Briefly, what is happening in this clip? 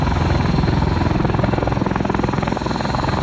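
Bell V-280 Valor tiltrotor hovering low with its proprotors in vertical helicopter mode: the steady noise of its two large rotors and turboshaft engines.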